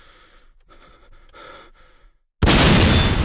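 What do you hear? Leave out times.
A person breathing in a string of audible breaths with short pauses.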